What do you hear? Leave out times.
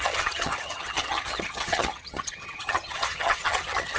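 Hands washing muddy plastic toys in water: irregular splashing, squelching and clattering.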